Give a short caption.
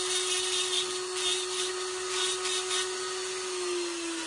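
Flex-shaft rotary tool with a green abrasive bit grinding a small pine carving: a steady motor whine under the gritty hiss of the bit on the wood. The pitch sags.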